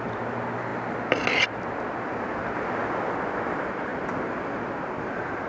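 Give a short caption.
Steady rumble of distant street traffic coming in through the bell tower's louvred openings.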